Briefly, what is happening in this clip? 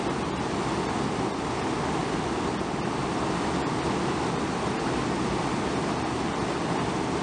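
Loud, steady rush of a muddy flash-flood torrent churning down a dry-wash arroyo channel.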